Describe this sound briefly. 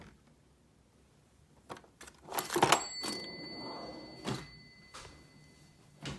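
Kitchen utensil drawer sliding open.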